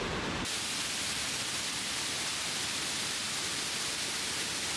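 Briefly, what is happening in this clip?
Steady rush of Nevada Fall's falling water, an even wash of noise.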